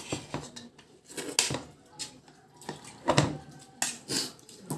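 Metal spoon and fork clinking and scraping against a plate, in a string of short, irregular strikes.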